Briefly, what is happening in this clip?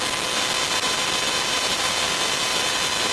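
Onboard audio of a Funjet FPV flying wing in flight: a steady pitched hum with many overtones over an even hiss.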